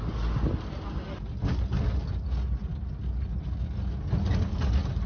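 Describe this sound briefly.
A moving vehicle's engine and road rumble heard from inside it: a loud, steady low rumble with noise over the top.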